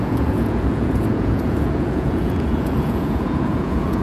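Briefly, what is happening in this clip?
Steady ambient rumble and hiss with no distinct events, the background noise of a large half-built stadium. Faint distant hums come and go.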